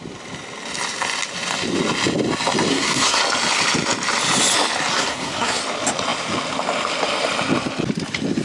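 Silver Ford Focus hatchback driving slowly past close by, its tyres rolling over a gravel surface with many small clicks of stones. The noise swells as the car nears, is loudest about halfway through, and fades as it moves away.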